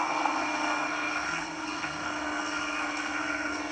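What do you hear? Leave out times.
Hughes 269 light helicopter's piston engine and rotor running steadily at high power as it settles toward a lake, slowed below effective translational lift with no ground effect over the water.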